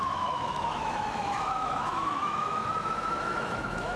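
Emergency vehicle siren wailing: its pitch slides slowly down for about two seconds, then jumps up and climbs slowly back.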